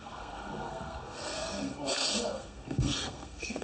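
A woman sneezing once: a short rising intake of breath, then one loud, explosive burst. A sharp knock follows about a second later.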